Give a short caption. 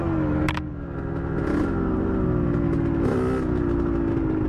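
Honda dirt bike engine riding a trail, its pitch climbing and falling over and over as the throttle is worked and the gears change.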